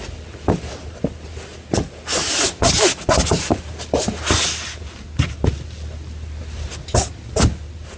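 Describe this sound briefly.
Red Wing Pecos leather boots stepping and scuffing on a foam floor mat: scattered soft taps and scrapes.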